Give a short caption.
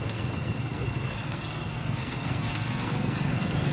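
Forest ambience: a steady low hum and a few thin steady high tones, broken by several short rustles or crunches.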